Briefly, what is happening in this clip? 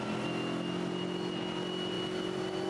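Alfa Romeo race car engine running hard on track, its pitch rising and stepping through the gears.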